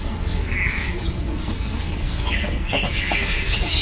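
Small birds chirping and twittering, with a longer high call about a second in and quick dense chatter through the second half, plus a few light knocks.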